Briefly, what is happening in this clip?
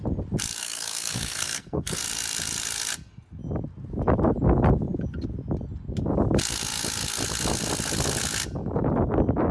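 Handheld cordless power tool with a socket running lug nuts onto a golf cart's aluminum wheel.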